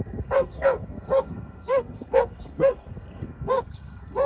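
A dog barking repeatedly while two dogs play-chase, about nine short, sharp barks at roughly two a second, with a brief pause a little past the middle.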